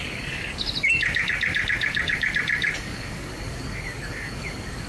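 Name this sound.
bird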